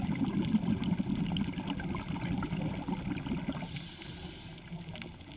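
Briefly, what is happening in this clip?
Scuba diver breathing through a regulator underwater.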